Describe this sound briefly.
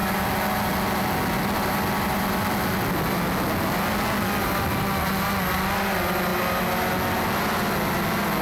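Cheerson CX-20 quadcopter's brushless motors and propellers humming steadily, heard close up through the camera carried on the drone.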